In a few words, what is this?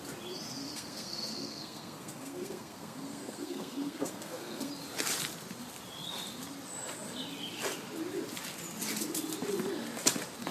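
pigeon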